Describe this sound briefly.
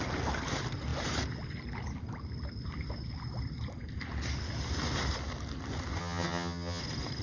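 Wind rumbling on a phone microphone, with rustling handling noise as it is carried along the pond bank.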